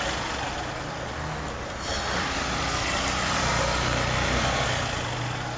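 Small motorcycle engine running at low speed as it is ridden slowly through jammed traffic, with a steady rush of wind and road noise on the microphone and other vehicles' engines around it.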